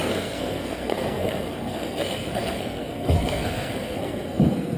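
Ice hockey game ambience in an echoing indoor rink: skates scraping the ice and play at the far end, with two dull thumps, one about three seconds in and one near four and a half seconds.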